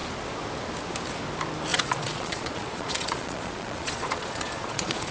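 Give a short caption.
Goats browsing a leafy bush: scattered snaps and crackles of twigs and leaves being pulled and chewed.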